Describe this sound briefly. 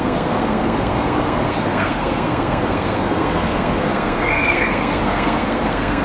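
Evening outdoor ambience of a town: steady background noise with insects chirping faintly throughout.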